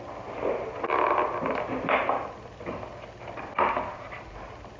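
Foil crinkling and crackling as the lid is peeled off an aluminum takeout bowl, with a couple of sharp clicks.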